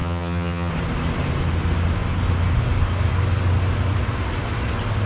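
A low, steady rumble like a distant engine that swells through the middle and fades near the end.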